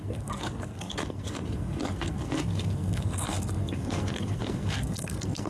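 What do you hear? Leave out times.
Close-miked chewing of crunchy pickled red radish (fukujinzuke).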